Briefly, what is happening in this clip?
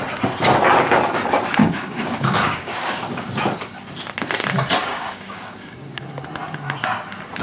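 Staffordshire bull terrier panting in irregular bursts, out of breath from sparring with a cat.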